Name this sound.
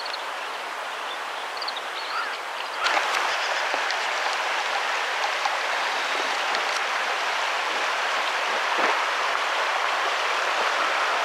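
ambient noise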